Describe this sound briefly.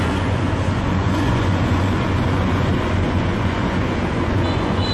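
Steady road traffic noise, a continuous low rumble of passing vehicles.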